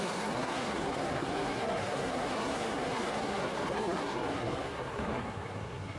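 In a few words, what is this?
train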